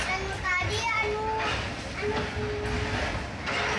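High voices, a child's among them, talking and calling out inside a moving train carriage, with long drawn-out vocal sounds in the second half, over the train's steady low running rumble.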